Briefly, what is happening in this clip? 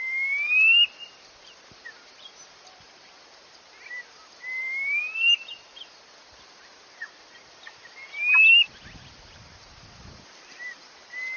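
Brown quail (Coturnix ypsilophora) calling.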